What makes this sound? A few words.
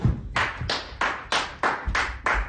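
clapping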